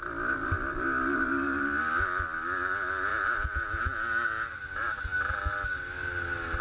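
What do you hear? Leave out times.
Motocross bike engine revving up and down as it is ridden hard around a dirt track, heard from a helmet-mounted camera with wind rumble on the microphone.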